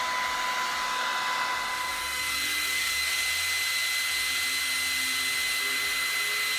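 Handheld hair dryer blowing steadily: a rush of air with a steady whine from its motor. It is drying lace-wig glue at the hairline until the glue turns tacky.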